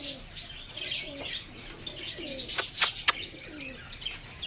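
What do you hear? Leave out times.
A flock of pigeons flapping and calling as they fly in and settle.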